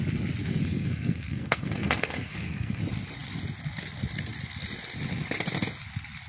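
Measuring wheel rolling over dry grass and pavement while the person walks, with footsteps and a few sharp clicks along the way.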